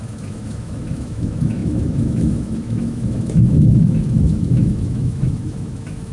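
Rolling thunder: a low rumble that swells to its loudest about three and a half seconds in and then dies away, over steady rain.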